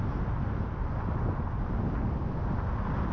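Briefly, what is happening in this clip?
A car driving at a steady cruising speed: a continuous rumble of tyres and engine, with wind noise on the microphone.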